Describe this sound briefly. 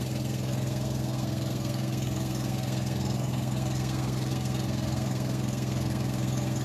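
Outrigger boat (bangka) engine running steadily while under way, a loud even hum that holds one pitch throughout, with a hiss of water and wind over it.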